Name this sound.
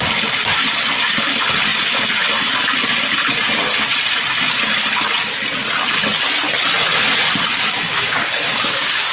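water tap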